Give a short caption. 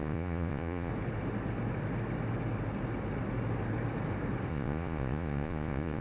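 Steady engine drone of fire apparatus running at a vehicle fire.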